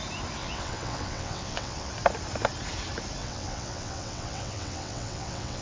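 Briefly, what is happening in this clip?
Steady low outdoor background rumble.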